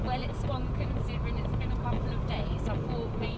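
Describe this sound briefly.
Steady tyre and engine rumble of a car being driven, heard inside the cabin.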